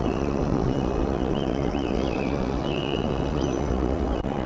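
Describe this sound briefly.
American robins singing: groups of short rising and falling phrases with pauses between them, over a steady low rumble of background noise.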